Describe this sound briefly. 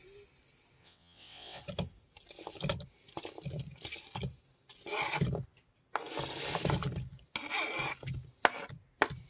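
Wire whisk stirring cake batter in a plastic bowl, in irregular wet scrapes.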